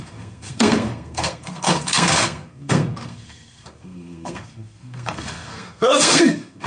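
A chest freezer being opened and rummaged through: a series of clunks and knocks with rustling between them, the loudest a cluster of knocks about six seconds in.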